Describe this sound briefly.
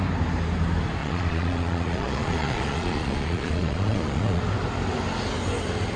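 Busy city road traffic: a steady wash of engines and tyres.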